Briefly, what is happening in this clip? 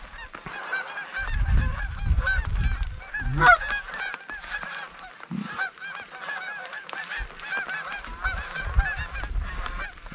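A flock of Canada geese honking and clucking continuously, many overlapping calls.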